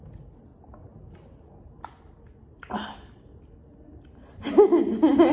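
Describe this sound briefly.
Eating a crab leg: a few short sharp bites and shell sounds among quiet chewing.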